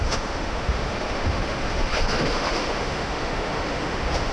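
Steady rush of river water flowing over small rapids, with three short hissing swishes, about a third of a second, two seconds and four seconds in.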